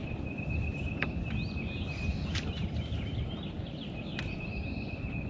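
Outdoor ambience: birds chirping over a steady high-pitched whine that drops out briefly now and then, with a low rumble of wind and a few sharp clicks.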